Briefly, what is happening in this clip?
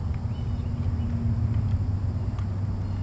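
Wind rumbling on the microphone, swelling and easing, with faint bird chirps and a few sharp clicks.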